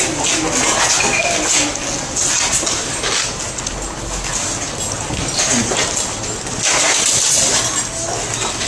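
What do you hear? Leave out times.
Steel rapier blades clashing and scraping in a fencing bout.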